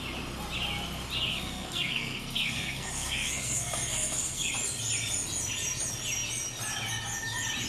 Barrio Portal Amazónico, Puerto Guzmán, Putumayo, Colombia - Amanecer en el Portal Amazónico
21 July, ~06:00